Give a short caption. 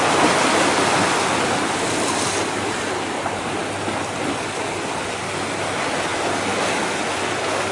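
Rushing seaside noise of waves washing along a breakwater, with some wind.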